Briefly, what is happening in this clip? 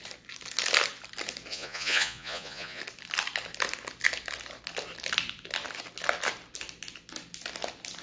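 Foil booster pack wrapper crinkling and tearing as it is opened and handled, in irregular crackly bursts with a few short pauses.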